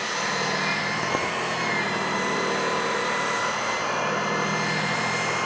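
Vevor electric metal polisher running steadily, its abrasive wheel grinding old paint off a 1979 Peterbilt 359 cab door down to bare metal. It makes a steady high whine over a grinding hiss.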